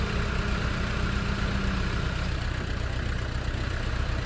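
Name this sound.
heavy machinery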